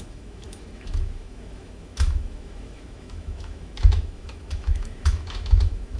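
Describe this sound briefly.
Computer keyboard keys and mouse buttons clicking in an irregular run of taps.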